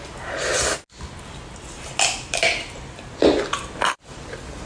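Close-miked eating sounds of a person biting and chewing spicy duck meat, with several sharp wet smacks and clicks in the middle seconds. Two brief dead-silent gaps break it up.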